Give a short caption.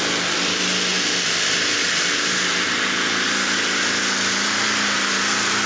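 A competition pulling tractor's engine running loud at high, fairly steady revs under load during a pull.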